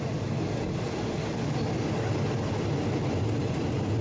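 Passenger train running, heard from inside a carriage with an open window: a steady rumble of wheels on the rails under a low drone.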